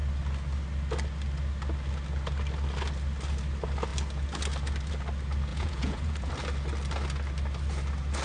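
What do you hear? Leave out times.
Plastic garbage bags rustling and crackling in short bursts as a person shifts and climbs on the pile, over a steady low hum.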